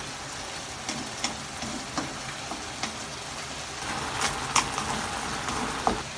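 A spatula stirring a simmering stew of bottle gourd, ground pork and crab in a wok, with scattered clicks of the spatula against the pan over a steady bubbling hiss. The stirring is heaviest from about three and a half seconds in until just after six.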